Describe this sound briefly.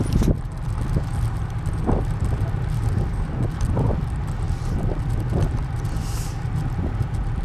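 Bicycle riding over city pavement.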